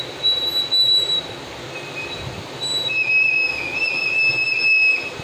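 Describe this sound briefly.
Besan sev dough strands frying in hot oil with a steady sizzle, while the brass sev press squeals in several high-pitched squeaks as it is worked.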